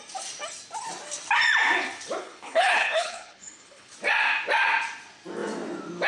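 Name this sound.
dog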